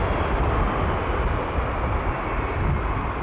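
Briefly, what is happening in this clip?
Airbus A330-200's Rolls-Royce Trent 700 turbofans at takeoff thrust as the airliner rotates and lifts off: a steady, dense jet noise with a deep rumble underneath and a faint high whine slowly falling in pitch.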